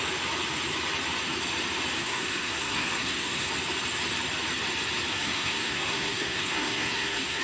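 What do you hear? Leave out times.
Sawmill saw machine and roller conveyor running steadily while merbau planks are fed through, a continuous loud mechanical din with a high ringing tone.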